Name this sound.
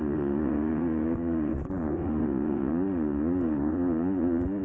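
motorcycle engine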